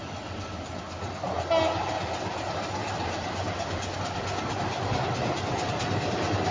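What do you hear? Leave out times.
A diesel locomotive running without carriages approaches, its engine rumble growing louder.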